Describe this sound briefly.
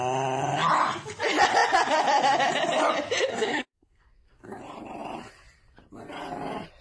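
Small dogs growling angrily.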